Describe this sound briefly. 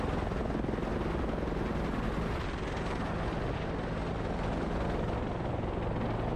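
Helicopter running close by: a loud, steady rotor and engine noise that holds unchanged throughout.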